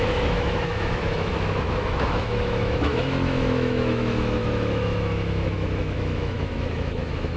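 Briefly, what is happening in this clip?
Yamaha MT-07's parallel-twin engine heard from the rider's seat while riding.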